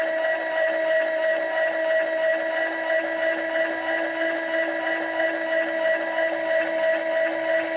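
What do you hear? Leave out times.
Milling machine table driven by a small electric motor, traversing the vise past a dial indicator while it is trammed.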